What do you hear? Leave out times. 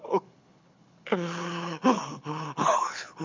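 A man's voice.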